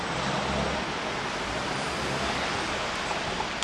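Road traffic noise: a steady wash of street noise with a passing vehicle engine's low hum in the first half.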